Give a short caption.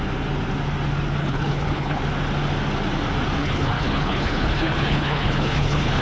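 Diesel semi-truck engines idling: a steady low hum under an even rushing noise.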